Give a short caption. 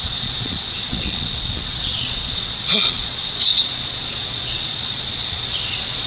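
Steady high-pitched insect drone. A few short, sharp sounds cut in over it.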